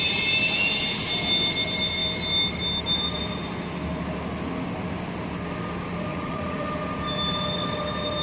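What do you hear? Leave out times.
Transit buses, among them a TANK hybrid-electric bus, moving in an enclosed concrete bus terminal, with thin, steady, high whining tones.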